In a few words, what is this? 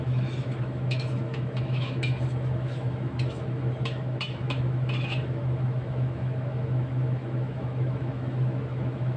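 simmering sauce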